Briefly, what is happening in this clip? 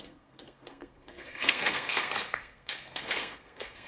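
Screwdriver and hand-handling noises on the scanner of an Océ PlotWave 300 wide-format printer: scattered clicks, knocks and rattles of metal and plastic cover parts, coming in irregular bursts with quieter gaps between them.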